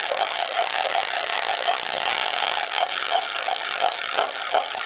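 A Polaroid camera's plastic body being sanded back and forth on a full sheet of sandpaper, a steady scraping with about four strokes a second. The strokes flatten the sawn front edge.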